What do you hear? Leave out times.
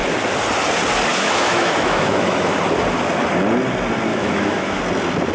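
Small boat's motor running through rough river water, its pitch rising and falling over and over, with rushing water and wind on the microphone.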